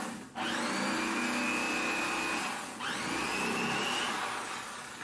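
Corded electric fillet knife running as it cuts through redfish meat, its motor whining steadily. It cuts out and restarts twice, rising in pitch each time it spins back up, then winds down. A single sharp knock comes near the end.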